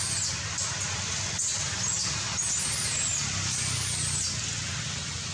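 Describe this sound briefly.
Baby macaque giving a string of short, very high-pitched squealing cries, each rising and falling, about ten in quick succession before stopping. A steady low rumble runs underneath.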